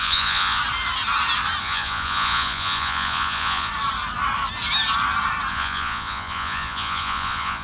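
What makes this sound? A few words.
goose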